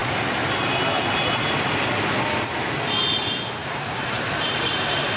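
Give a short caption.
Dense motorbike and scooter traffic crawling through a crowded street: many small engines running together, with short horn beeps several times and people's voices in the crowd.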